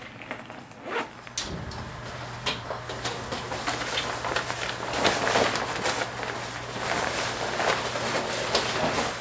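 Nylon puffer jacket rustling as it is pulled on and shrugged into, with zipper handling near the end.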